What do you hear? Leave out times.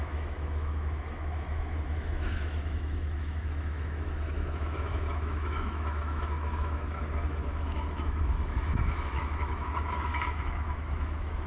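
Outdoor ambience.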